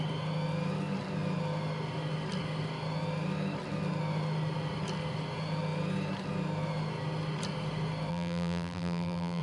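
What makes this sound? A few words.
3D printer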